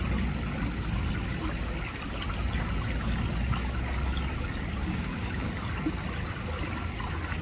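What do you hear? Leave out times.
Shallow rocky creek flowing steadily, water trickling over stones.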